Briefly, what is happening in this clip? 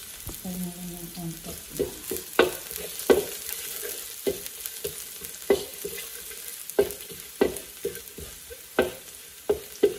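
Garlic and dried chillies sizzling in a little oil in a wok while being stirred.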